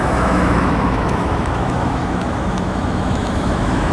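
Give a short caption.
Distant jet engines of a Boeing 737 (CFM56 turbofans) at taxi power, a steady low rumble.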